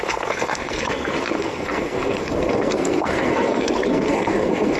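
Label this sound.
water lapping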